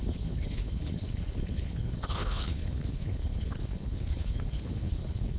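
A woolly opossum moving among leaves and a flower: faint small clicks and one brief rustle about two seconds in, over a steady low rumble.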